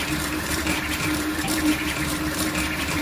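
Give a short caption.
Large toolchanger 3D printer printing at high speed: stepper motors and gantry chattering through rapid short moves over a steady hum. The sound goes on evenly with no pause.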